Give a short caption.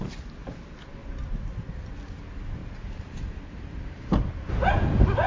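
A sharp knock like a car door shutting.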